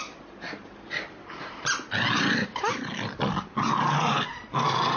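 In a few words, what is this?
dog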